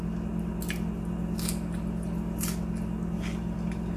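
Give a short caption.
Person eating a bean taquito: soft chewing and scattered faint clicks of a fork on a plate, over a steady low hum.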